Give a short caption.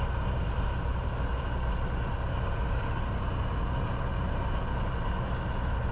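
Semi-truck driving at a steady speed: a constant engine drone with road noise, unchanging in pitch or level.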